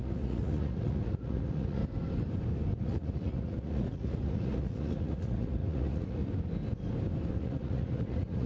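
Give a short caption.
Airbus A319's CFM56 jet engines and rushing airflow heard inside the cabin in flight: a steady, loud drone with a constant mid-pitched hum running through it.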